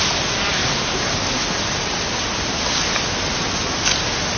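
Steady high-pitched chorus of insects, with one short click a little after three and a half seconds in.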